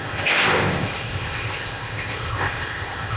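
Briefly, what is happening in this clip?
Steady low background rumble with a few metallic clinks.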